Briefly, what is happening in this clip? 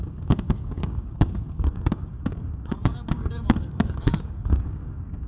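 Fireworks display: many rapid, irregular bangs and crackles from aerial shells over a low rumble.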